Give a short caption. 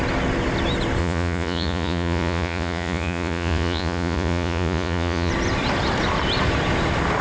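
Mercedes-Benz GLC engine running at low revs as the SUV crawls slowly over rough dirt humps.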